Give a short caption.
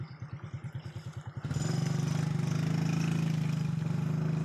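Small underbone motorcycle engine idling with a fast, even pulsing beat, running after being soaked in muddy water.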